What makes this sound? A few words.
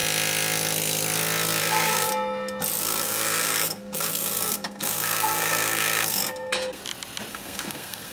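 pneumatic hammer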